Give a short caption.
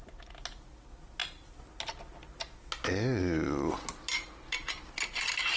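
Small metal parts clicking, tapping and scraping as a screw is tried in the jigsaw's rip-fence mount, a screw too big for the hole.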